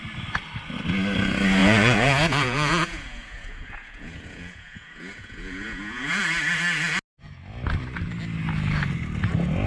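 Motocross dirt bike engines revving up and down through the gears as they ride the track: loudest about one to three seconds in, then fading. A brief cut to silence comes a little past the middle, after which another bike's engine revs louder and louder as it nears.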